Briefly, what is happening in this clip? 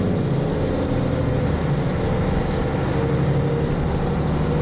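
Diesel railcar engine running as the train travels, heard from inside the passenger car: a steady, loud drone whose pitch shifts a few times with the throttle.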